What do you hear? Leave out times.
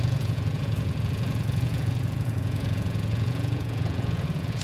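Arctic Cat snowmobile engine idling steadily.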